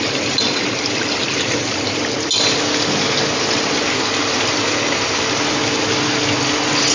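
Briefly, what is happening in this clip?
Soaked tamarind squeezed and mashed by hand in water in an aluminium bowl: soft wet squishing and sloshing, with scattered sharp clinks against the metal bowl. A faint steady hum runs underneath.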